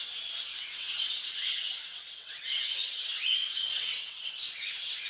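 Many caged small parrots, budgerigars among them, chirping and chattering together in a continuous high-pitched din, with a short rising whistle about three and a half seconds in.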